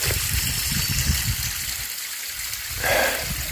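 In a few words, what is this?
creek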